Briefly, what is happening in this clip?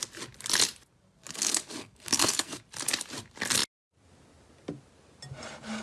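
Hands squeezing and pressing glossy slime.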